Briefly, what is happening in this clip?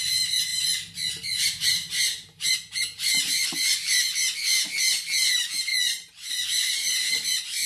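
Sun conures calling in a fast, continuous harsh chatter of short repeated squawks.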